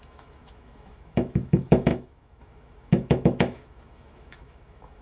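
Two quick series of knocks, about five each, a second apart.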